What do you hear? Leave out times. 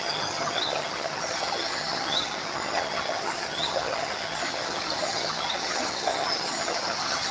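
Shallow stream rushing over rocks in a steady wash.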